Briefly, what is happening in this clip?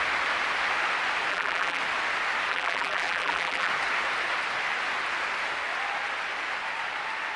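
Concert audience applauding.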